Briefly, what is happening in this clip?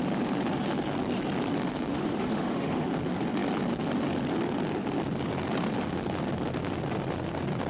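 Fireworks barrage: a dense, continuous rumble of many aerial shells bursting together, with no single bang standing out.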